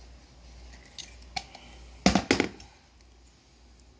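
A quick clatter of three or four hard knocks a little past halfway, after a single faint click: a hard object being handled or set down.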